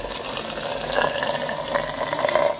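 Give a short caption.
Boiling water pouring into a glass jar packed with red bell peppers, filling it.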